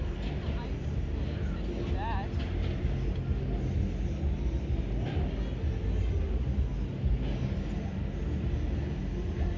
Volkspark Hasenheide, Berlin, Deutschland - Volkspark Hasenheide, Berlin - Maifest (fun fair) ambience
Volkspark Hasenheide, Berlin - Maifest (fun fair) ambience. [I used the Hi-MD recorder Sony MZ-NH900 with external microphone Beyerdynamic MCE 82]
Berlin, Germany, 20 May 2012